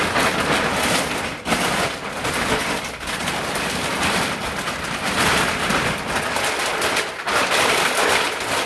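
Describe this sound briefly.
Thin clear plastic wrap crinkling and rustling as it is pulled and bunched off a foam mattress topper. It is a continuous crackle with a few brief lulls.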